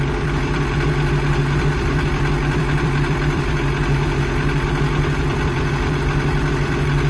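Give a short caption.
The camper truck's engine running at a steady speed, an even hum that holds the same pitch throughout, while a battery tester checks that its alternator is charging.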